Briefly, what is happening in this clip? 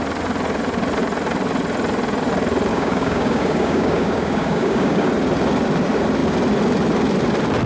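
Bell Boeing MV-22 Osprey tiltrotor flying low overhead in helicopter mode on its landing approach.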